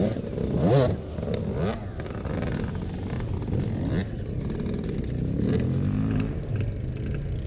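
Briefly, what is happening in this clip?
Dirt bike engine running, revved up in bursts and dropping back again, with sharp knocks and clatter throughout.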